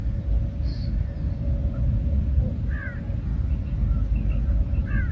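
A bird calling a short harsh note three times, a couple of seconds apart, with a fainter higher call about half a second in and a few faint chirps, over a low steady rumble.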